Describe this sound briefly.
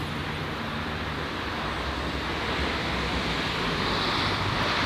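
Steady outdoor wind noise with faint background voices.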